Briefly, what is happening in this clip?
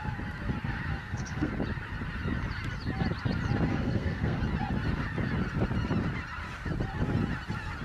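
A large flock of wild geese calling together: a dense, continuous chorus of many overlapping honks and yelps.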